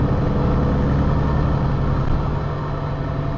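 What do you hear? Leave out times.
Mercedes-Benz Citaro G C2 articulated bus's engine idling steadily while the bus stands still.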